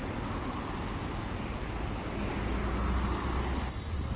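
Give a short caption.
Road traffic on a town street: cars driving past.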